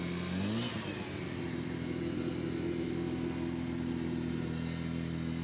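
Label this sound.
car engine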